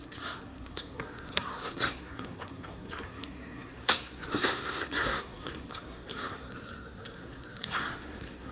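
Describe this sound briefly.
Close-miked eating of cheese-topped spicy instant fire noodles: soft chewing.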